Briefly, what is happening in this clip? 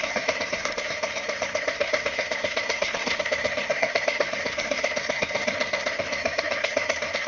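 Small outrigger boat's engine running steadily at constant speed while trolling, a fast, even putter.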